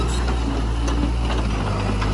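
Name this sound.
diesel engine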